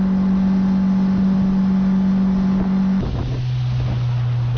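Outboard motor of an inflatable boat running steadily under way, then throttled back to a lower, steady pitch about three seconds in. A few sharp clicks come near the end.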